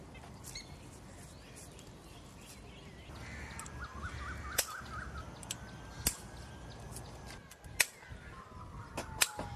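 Sharp clicks and knocks of metal camping-rack poles and a hook bracket being fitted together by hand, about five of them in the second half. Birds call in the background.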